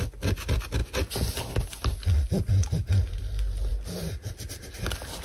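A flat plastic smoothing tool and fingertips rubbed and scraped over a diamond-painting canvas and its cover paper: irregular scratchy strokes with small clicks and soft knocks against the table.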